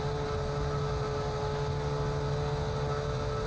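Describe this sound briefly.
A drone's electric motors and propellers, heard from the camera on board, whining steadily in flight at one held pitch that shifts slightly a few times, over a low rumble.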